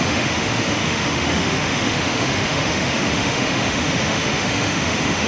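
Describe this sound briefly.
Waterfall in spate, a steady rush of falling and churning water; the river is high and fast after two days of rain.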